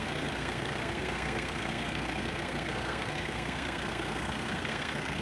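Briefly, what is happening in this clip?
Semi truck's diesel engine idling steadily in the open engine bay, kept running with the air conditioning on while refrigerant is charged in.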